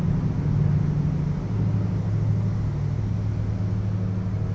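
A low, steady engine hum that drops to a lower pitch about two seconds in.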